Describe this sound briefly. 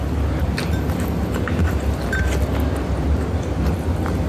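A person chewing and biting food eaten by hand, with many small scattered wet clicks and smacks.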